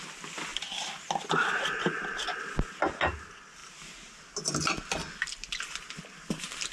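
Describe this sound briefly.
Metal cookware of a Trangia stove set being handled: repeated clinks and knocks.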